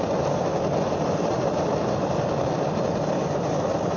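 Propane gas forge with a T-Rex burner running steadily at about half a bar, a constant rush of burning gas. It is turned low for the forge's first firing.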